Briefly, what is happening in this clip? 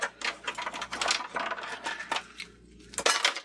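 Hard plastic parts of an old Cricut Expression cutting machine's housing clicking and clattering as they are handled and pried apart by hand.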